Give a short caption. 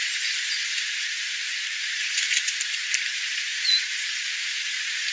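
Jays and sparrows pecking at scattered birdseed and sunflower hulls: irregular sharp clicks in small clusters over a steady hiss.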